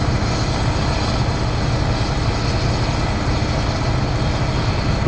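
A vehicle engine idling steadily, a low, even rumble.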